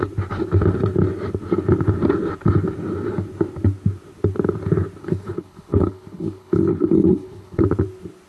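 Irregular rubbing, rumbling and bumping noise from a handheld camera being carried and moved around, broken by short quiet gaps.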